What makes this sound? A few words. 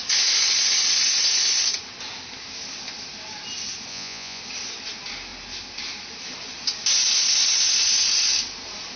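welding machine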